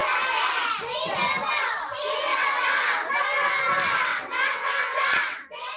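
A class of young children shouting a chant together in unison, in about five loud phrases with short breaks between them.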